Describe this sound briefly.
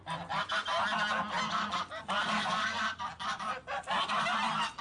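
Flock of domestic geese honking.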